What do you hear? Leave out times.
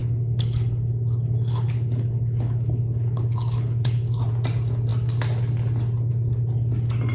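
Close-up crunching and chewing of crispy fried chicken skin, with sharp crackles scattered irregularly through the bites, over a steady low hum.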